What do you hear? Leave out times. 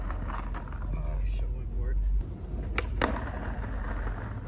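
A skateboard rolls on street asphalt with a low rumble that rises and falls, broken by about a dozen sharp clacks as the tail pops, the trucks hit and grind along a lacquered concrete curb, and the board lands or falls.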